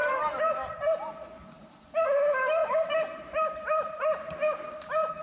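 A pack of beagles baying in quick, repeated chop-mouth barks, several dogs overlapping, as they run a rabbit. The baying thins out about a second in and picks up again about two seconds in.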